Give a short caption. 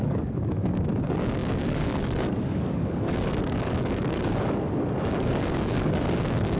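Wind buffeting the microphone on a moving motorcycle, a loud, steady rushing with the bike's engine and road noise underneath.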